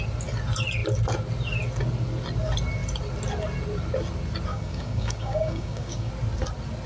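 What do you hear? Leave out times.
Biting and chewing dry white clay chalk close to the mouth.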